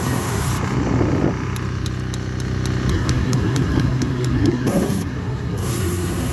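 Pressure washer firing water through a chewing-gum remover head with 18 ceramic needle jets onto block paving, a hissing spray over the machine's steady running hum. The spray cuts off about half a second in, leaving the hum with a light ticking of about five a second, and comes back on about five seconds in.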